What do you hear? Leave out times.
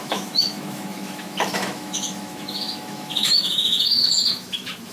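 Motor of a bird seed and husk separator humming steadily.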